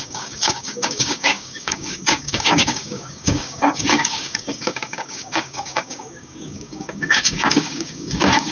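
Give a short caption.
Bangles clinking on the wrist and a wooden rolling pin knocking and rolling on a wooden board as bhatura dough is shaped and rolled out.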